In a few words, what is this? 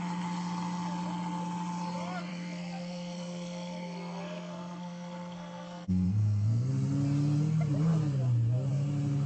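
car engine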